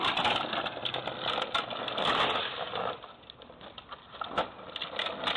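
Hard plastic wheels of a Green Machine ride-on trike rolling and sliding on asphalt: a rough, rattling rumble full of sharp clicks, loudest for the first three seconds and then somewhat lower.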